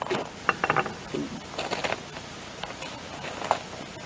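Knife slitting open the top of a padded paper mailer, with short irregular bursts of cutting, scraping and crinkling paper. A single sharp tap near the end as the knife is set down on the wooden table.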